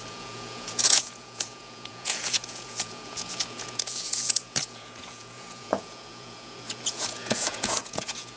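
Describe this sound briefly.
A trading card being handled and slid into a clear plastic sleeve: scattered light clicks and brief rustles of card and plastic, over a faint steady hum.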